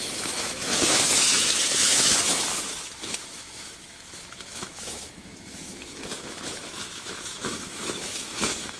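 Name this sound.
sleeping pad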